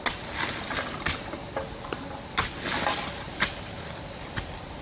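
A hoe chopping into soil, about five sharp strikes roughly a second apart, with loose earth scraping and shifting between the strikes.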